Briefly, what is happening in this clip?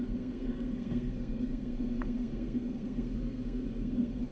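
Steady jet drone and airflow inside a Cessna Citation X's cabin in the climb after takeoff, with a strong low hum and a thin high whine from its rear-mounted Rolls-Royce AE3007 turbofans.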